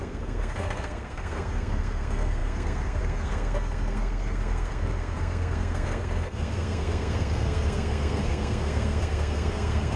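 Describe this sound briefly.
A vehicle travelling along a road: a steady, loud low rumble of engine, road and wind noise that hardly changes throughout.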